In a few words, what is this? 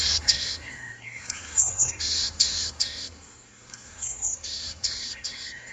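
bird recording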